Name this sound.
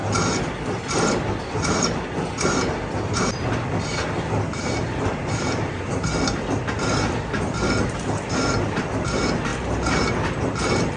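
machine tool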